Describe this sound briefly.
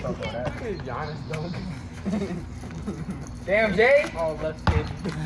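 A basketball bouncing on an asphalt street during a pickup game: irregular sharp thuds from dribbles and bounces throughout, with voices now and then.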